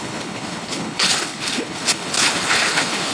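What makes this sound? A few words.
machete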